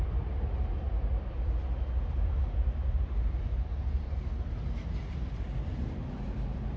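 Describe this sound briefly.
Jet airliner engines.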